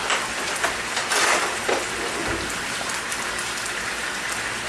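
Pork pieces sizzling steadily in a hot stainless steel pan as their skin is seared golden, with a few sharp spits and pops in the first two seconds.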